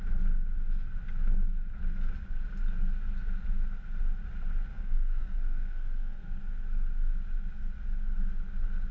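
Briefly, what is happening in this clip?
Pickup truck driving along a rough dirt forest track towing an off-road camper trailer: a steady, loud low rumble of engine and tyres that wavers with the bumps, with a few faint knocks from the load, heard from a camera mounted on the truck.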